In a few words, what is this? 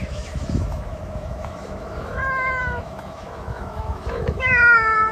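cat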